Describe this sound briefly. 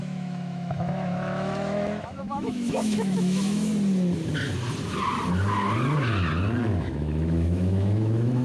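Audi quattro rally car's turbocharged five-cylinder engine revving hard and changing gear, its pitch climbing and dropping again and again. It comes with stretches of tyre and gravel noise as the car drives through corners.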